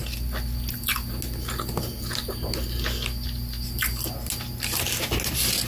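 A person chewing a mouthful of breakfast hamburger close to the microphone, with many small wet mouth clicks and smacks.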